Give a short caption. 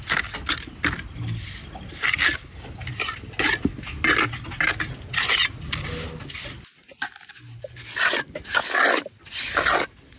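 Mason's trowel scraping and scooping cement mortar and spreading it onto concrete blocks, in a run of short, sharp scrapes.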